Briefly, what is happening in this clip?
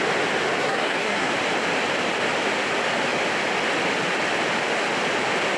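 Creek water rushing, an even, loud hiss of flowing water.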